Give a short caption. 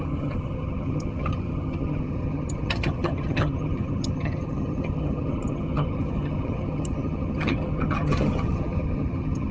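Backhoe loader's diesel engine running steadily as it digs a trench.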